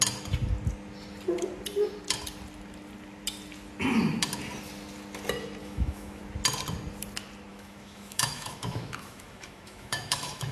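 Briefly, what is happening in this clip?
Metal spoons clinking and scraping against ceramic soup bowls and rice plates during a meal, in irregular sharp clinks with a few duller knocks. A faint steady hum runs underneath.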